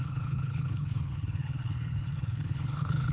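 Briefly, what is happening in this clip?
Dirt bike engines running in the distance, their whine swelling and fading a few times over a steady low rumble.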